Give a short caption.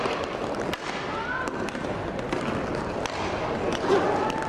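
Inline hockey in play: the hiss of skate wheels rolling on the plastic court, sharp clacks of sticks and puck scattered throughout, and players' voices calling out now and then.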